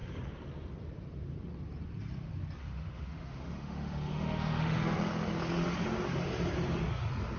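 Wind buffeting a handlebar-mounted phone's microphone and the tyres rumbling on asphalt as a bicycle rolls along. About four seconds in, an oncoming motorbike's engine swells louder as it passes close by, then fades.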